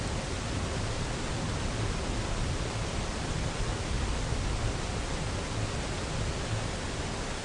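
Steady, even hiss with a low rumble beneath it, the recording's constant background noise; no speech.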